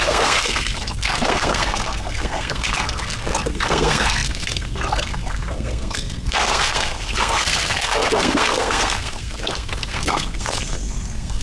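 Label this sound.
water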